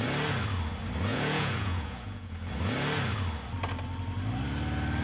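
Engine revved three times, each rev rising and falling in pitch, then a sharp click about three and a half seconds in and the engine holding a steady speed.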